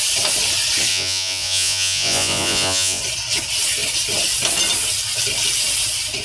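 Onion-tomato masala sizzling in a kadhai while a spatula stirs through it, with a steady frying hiss and irregular scrapes of the spatula against the pan.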